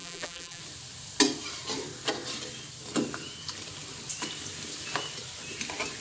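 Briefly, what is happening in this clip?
A rice cracker (krupuk puli) frying in a wok: a soft sizzle with scattered taps and scrapes of a metal spatula pressing it against the pan.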